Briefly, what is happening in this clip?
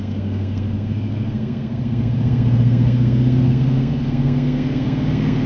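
Turbo-diesel Chevrolet Silverado pickup engine pulling at full throttle on a chassis dynamometer during a ramp run.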